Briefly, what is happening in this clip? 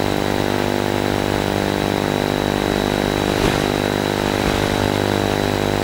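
Steady, loud buzz with many harmonics on the soundtrack of an analog FPV video receiver's DVR recording, typical of the video signal leaking into the audio channel.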